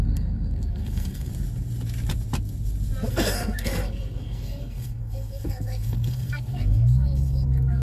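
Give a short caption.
A 2004 Chevrolet Tahoe's V8 engine and road noise heard from inside the cabin while driving slowly.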